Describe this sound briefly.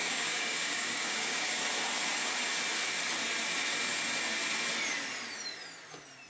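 Vacuum cleaner running steadily with a high whine as it sucks the leftover beans out of a coffee grinder's bean hopper.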